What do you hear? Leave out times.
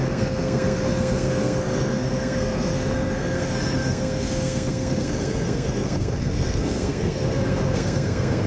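General Electric diesel-electric locomotive running steadily with its train moving on the rails.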